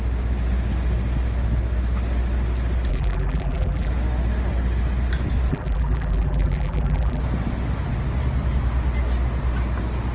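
City street traffic noise: a steady low rumble of cars and engines on a busy avenue, with no distinct single event standing out.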